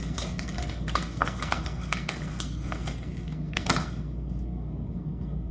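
Hands handling a small package of cotton pads: quick, irregular clicks and crinkles as a cotton pad is taken out, with one louder rustle about three and a half seconds in, over a steady low hum.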